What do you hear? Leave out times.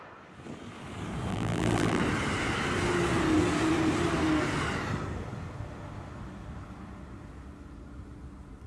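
Two JR E531-series electric commuter trains passing at high speed, over 125 km/h, one after the other. Each is a loud rush of wheel-on-rail noise with a fast rhythmic clatter.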